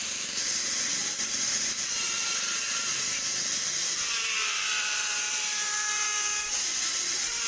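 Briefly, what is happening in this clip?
Electric angle grinder with a cutting disc running continuously, cutting into the steel of an old ceramic tile cutter. A few times the motor's pitch dips and recovers as the disc bites.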